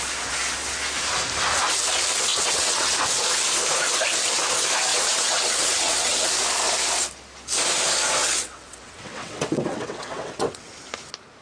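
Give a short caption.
Water spraying steadily onto fish in a plastic tub and the wet wooden table, as they are rinsed.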